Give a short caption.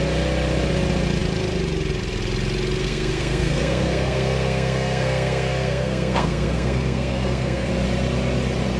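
Small engine of a two-stage walk-behind snowblower being restarted after stalling.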